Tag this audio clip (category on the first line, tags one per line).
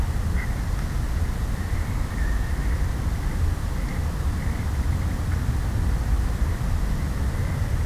Soundscapes > Nature
meadow
alice-holt-forest
raspberry-pi
phenological-recording
soundscape
natural-soundscape
field-recording
nature